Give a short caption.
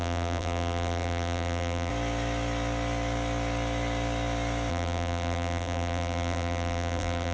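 A motor-driven machine running at a constant speed, giving a steady hum of several even tones.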